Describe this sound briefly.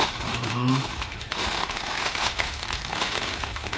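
Shiny black foil blind bag of a Funko Mystery Mini figure crinkling and crackling continuously as it is handled and worked open by hand.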